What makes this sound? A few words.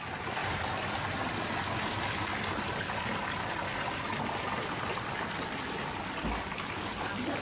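trickling water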